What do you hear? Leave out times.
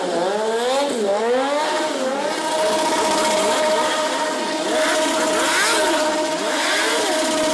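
Sport motorcycle engine revving up and down repeatedly during a stunt routine.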